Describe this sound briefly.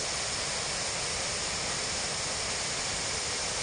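Waterfall in heavy, muddy flow pouring over rock ledges: a steady, unbroken rush of water.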